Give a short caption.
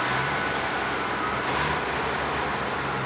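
Heavy diesel engines running steadily: a Cat 385C LME hydraulic excavator working under load.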